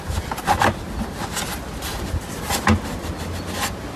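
Plastic engine cover of a BMW N46 engine being pressed back into place: a few light plastic knocks and clicks, the loudest a little before three seconds in.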